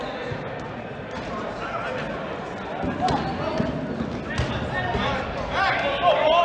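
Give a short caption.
Players shouting and calling across a gym during a dodgeball rally, with dodgeballs thudding on the floor and walls as they are thrown.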